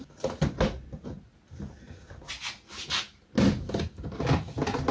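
Black plastic panels of a YakAttack BlackPak Pro kayak crate knocking and clacking as they are fitted together, with a brief scrape and then one sharp, loud knock a little under three and a half seconds in, followed by several lighter clacks.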